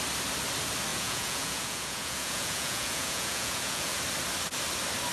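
Steady rush of a waterfall pouring into a rock pool, with a momentary dropout just before the end.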